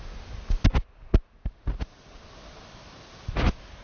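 Steady rushing outdoor noise broken by several sharp knocks and bumps from a handheld action camera being moved: a cluster about a second in and another near the end. The sound is briefly muffled in between.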